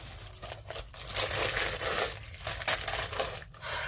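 Packaging crinkling and rustling in irregular bursts as it is handled.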